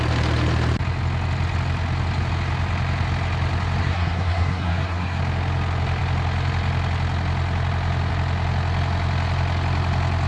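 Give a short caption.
Vintage David Brown tractor engines running steadily under load while working the ground with a plough.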